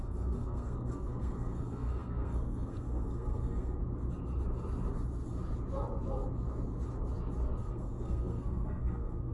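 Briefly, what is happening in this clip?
Terry washcloth rubbing over skin as makeup is wiped off the face and neck, a soft continuous scrubbing, over a steady low background hum.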